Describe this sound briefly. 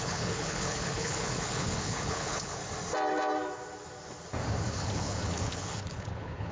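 Diesel freight locomotives running past on the main line, with a steady engine rumble and wheel noise on the rails.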